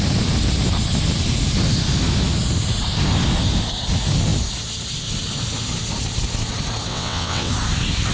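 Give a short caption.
Pressure washer spraying with a steady hiss, over a low rumble that fades out and comes back several times.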